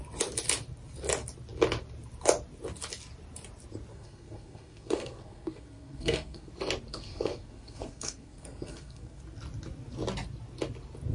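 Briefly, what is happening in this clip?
Close-up biting and chewing of fried chicken feet, with irregular sharp crunches.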